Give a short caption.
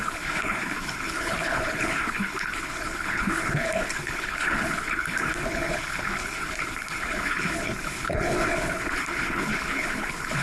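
Underwater sound picked up by a snorkeller's action camera.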